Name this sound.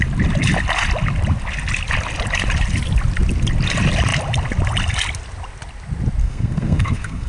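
water splashing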